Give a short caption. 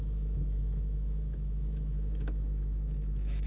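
The 1990 Peugeot 205 XS's 1.4-litre carburetted four-cylinder engine, heard from inside the cabin, pulling the car along and changing gear.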